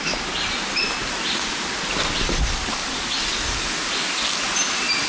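Forest ambience: short, high bird chirps scattered over a steady background hiss, with a few soft footfalls on the path.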